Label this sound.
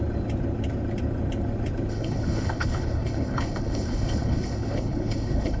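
car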